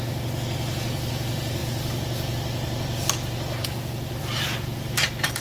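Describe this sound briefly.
Industrial pattern sewing machine running, with a steady motor hum and fast, even stitching.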